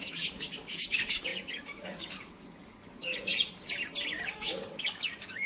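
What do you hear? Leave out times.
Budgerigars chattering and warbling: a rapid, continuous stream of short high chirps and squawks.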